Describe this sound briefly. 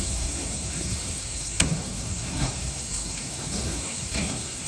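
Seasoned chicken thighs sizzling on a hot grill grate.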